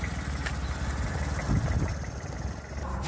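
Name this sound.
forklift engine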